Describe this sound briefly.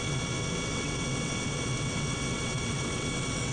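Small motor-driven gear pump running steadily as it circulates water: an even hum with several steady high whining tones over a faint hiss.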